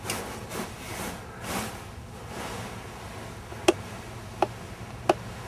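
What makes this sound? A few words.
dress fabric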